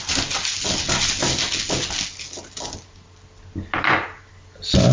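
A handful of six game dice rattling and clicking together as they are drawn from the bag and shaken in the hand, a dense clatter for about three seconds. Two shorter sounds follow, the louder one near the end.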